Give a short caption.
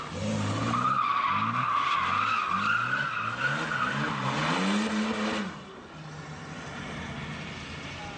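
A drift car's engine revving hard up and down while its tyres squeal through long slides. This comes in two runs.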